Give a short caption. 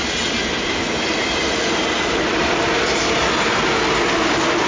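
ICE high-speed train rolling past close by: a steady rumble of wheels on rail with a high wheel squeal over it and an occasional sharp clack as the wheels cross rail joints.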